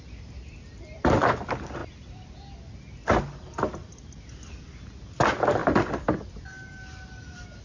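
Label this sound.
construction work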